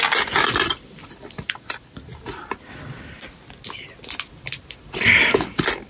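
Plastic-wrapped metal collector's tin being handled: crinkling of the wrap and scattered small clicks and taps, busiest in the first second and again in a short burst about five seconds in.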